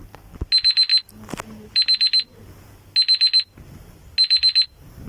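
Smartphone clock-app timer alarm ringing once the countdown has run out: quick runs of short, high beeps, about one run every 1.2 seconds, five runs in all.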